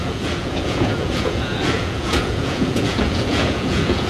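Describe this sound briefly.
Narrow-gauge steam train running, its wheels clicking over the rail joints as it gathers speed and grows louder.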